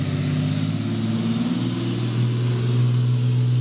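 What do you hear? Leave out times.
Diesel engine of a Ram pickup with a 6.7 Cummins running steadily as it pulls a loaded gooseneck trailer away. Its note steps down and back up several times, and it sounds really good.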